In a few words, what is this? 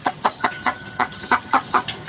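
chicken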